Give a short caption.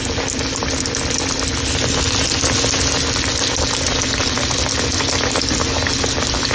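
Breaded green tomato slices frying in hot oil in a skillet: a steady bubbling sizzle full of fine crackles.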